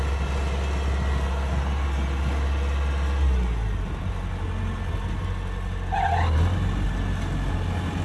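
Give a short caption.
Kubota DC-105X combine harvester's diesel engine running steadily.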